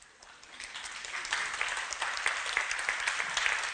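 Audience applauding: many hands clapping, swelling over the first second or so and then holding steady.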